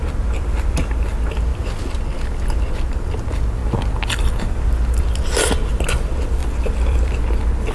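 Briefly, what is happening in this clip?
Close-miked eating sounds: biting and chewing fresh leafy greens and food with a light crunch, with many small mouth clicks and a few sharper taps.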